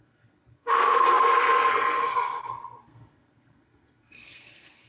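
A man's long, loud exhale, a sigh of breath held out for about two seconds and fading away, while holding a deep stretch. A faint short breath follows near the end.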